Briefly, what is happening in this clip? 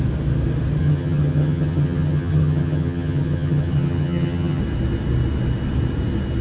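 Steady rumble and hum of a Boeing 787-10 on the ground, heard from inside the cabin.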